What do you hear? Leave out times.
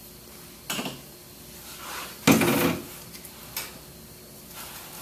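Metal pump parts clinking and knocking against each other as they are handled and worked off the pump head.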